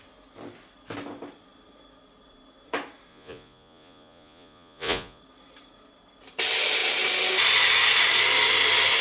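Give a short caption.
A few light knocks of the blender jug and lid being handled.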